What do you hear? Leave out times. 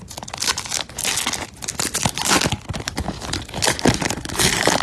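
Wrapper of a 2012 Topps Prime football card pack being torn open and crinkled by hand, in irregular crackling bursts.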